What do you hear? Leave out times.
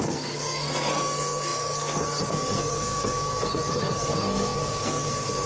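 An old woodworking boring/mortising machine.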